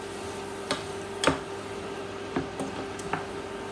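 Carrots, leeks and celery sizzling gently in melted butter in a stainless steel saucepan while a wooden spoon stirs them, knocking against the pan about five times, the loudest knock about one and a half seconds in.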